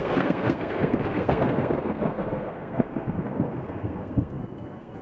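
Thunder: a sudden loud crack followed by rumbling that slowly fades away over about five seconds.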